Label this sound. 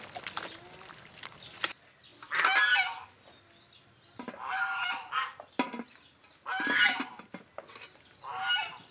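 fowl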